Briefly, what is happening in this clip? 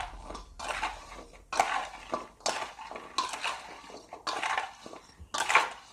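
A metal spoon stirring raw green mango chunks coated in oil and spice paste in a stainless steel bowl.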